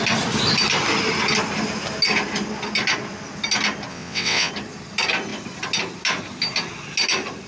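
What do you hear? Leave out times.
Wrench being worked on the bolts of a Surjeet thresher's steel frame, tightening them so they do not work loose.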